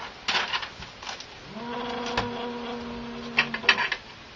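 A mobile phone buzzing with an incoming call: one steady buzz of about two seconds, starting about one and a half seconds in. Paper rustles and clicks of handling come before it, and sharp clicks near its end as the phone is picked up.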